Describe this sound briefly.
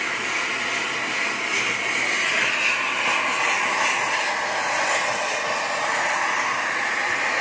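Gas torch flame hissing steadily while melting gold.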